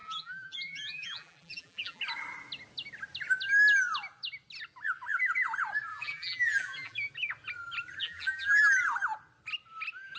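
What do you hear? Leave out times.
Black-naped oriole calling noisily.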